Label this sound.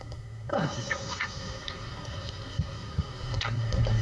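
clicks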